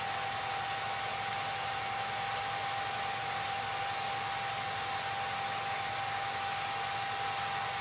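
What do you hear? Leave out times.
8mm film projector running: a steady mechanical whir and hiss with a constant high whine.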